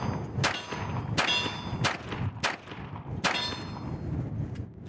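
Colt Detective Special snub-nose revolver fired five times in quick succession, roughly one shot every 0.7 seconds. Each sharp report is followed by a ringing metallic tail.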